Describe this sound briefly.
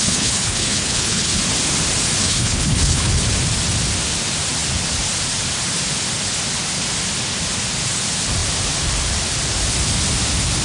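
Dry reeds rustling and knocking against one another in the wind: a steady loud hiss, with a few low swells where gusts buffet the microphone.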